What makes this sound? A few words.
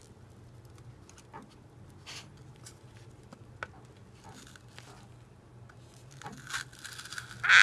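hot spoon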